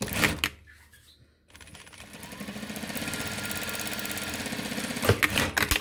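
Industrial lockstitch sewing machine stitching a seam: it starts about one and a half seconds in, picks up speed and runs steadily with a fast even rhythm. A few sharp knocks come before it starts, and a clatter of knocks near the end as it slows.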